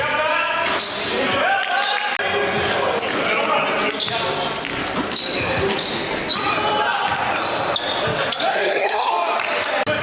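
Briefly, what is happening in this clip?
Live game sound in an echoing gymnasium: players' voices calling out indistinctly and a basketball bouncing on the hardwood floor.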